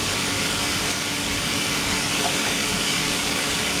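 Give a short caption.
Ultrasonic cleaning tank running with circulating water: a steady hiss of flowing water and cavitation.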